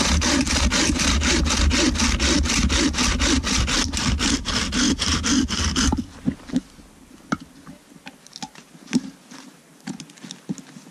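Bow saw cutting through a dry log in fast, even strokes, about four a second. The sawing stops about six seconds in, leaving only a few faint knocks.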